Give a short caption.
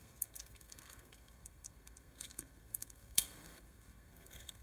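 Raw chicken drumsticks being trimmed into chicken lollipops: faint, scattered snips and clicks of a cutting blade and shears on skin and tendon at the bone end, with soft wet handling of the meat.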